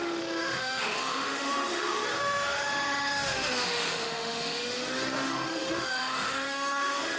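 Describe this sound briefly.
MSH Protos 700 Nitro radio-controlled helicopter in aerobatic flight: its nitro glow engine and spinning rotor, the engine note sweeping up and down in pitch again and again as it climbs, turns and passes.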